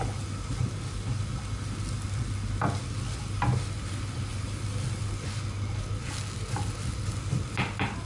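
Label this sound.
frying vegetables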